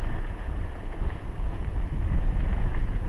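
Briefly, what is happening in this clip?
Wind buffeting a helmet-mounted GoPro while a mountain bike rolls along dirt singletrack, giving a steady low rumble with scattered small clicks and rattles.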